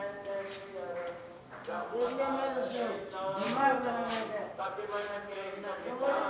Soundscapes > Urban
Loud India (Gita Bhavan Ashram)
Temple, bells, Hinduism, Yoga, Hindu